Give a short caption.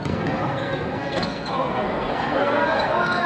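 Basketball bouncing on a gym's hardwood court during live play, under the steady chatter and calls of a crowd of spectators.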